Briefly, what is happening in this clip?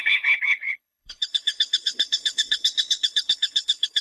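Peregrine (shaheen) falcon calling.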